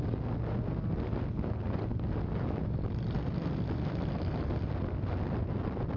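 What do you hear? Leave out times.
Motorcycle engine running at a steady cruise, heard under heavy wind buffeting on a bike-mounted microphone.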